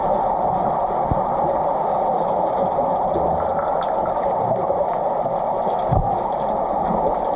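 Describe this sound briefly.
Underwater pool sound heard through a submerged camera.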